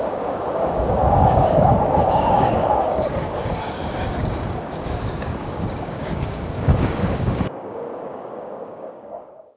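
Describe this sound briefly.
Wind gusting over the camera microphone.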